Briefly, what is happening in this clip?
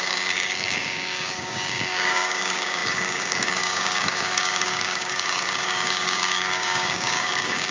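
A combination jointer/thickness planer is running, its cutterhead planing wooden boards as they feed through. The cut makes a dense, noisy sound over a steady motor hum.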